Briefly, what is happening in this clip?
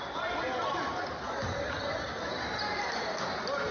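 Basketball game in a large gym: a ball bouncing on the hardwood floor amid indistinct voices of players and spectators, echoing in the hall.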